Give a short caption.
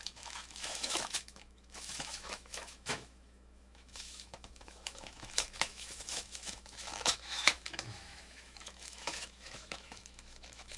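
Plastic shrink wrap being torn and crinkled off a cardboard box of trading cards, and the box flap opened: irregular crinkling and tearing with sharp crackles scattered throughout.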